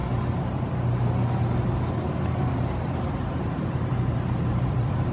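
Steady low mechanical hum of background noise, unchanging throughout, with a thin high steady whine above it.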